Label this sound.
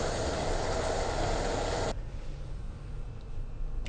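sizzling food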